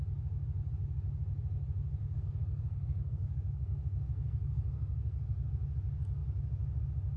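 Diesel engines of the 47 m Heesen superyacht Sirocco running at low revs while she is held off the quay for mooring, a loud steady low rumble with a fast even pulse.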